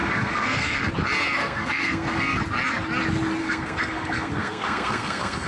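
A flock of domestic ducks and geese quacking and honking, many short calls overlapping.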